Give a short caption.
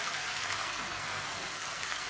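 Flour-dusted boiled noodles deep-frying in hot oil in a kadai.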